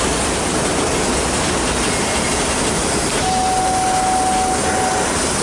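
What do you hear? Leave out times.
Empty Norfolk Southern coal cars rolling slowly past with a steady rumble of steel wheels on rail.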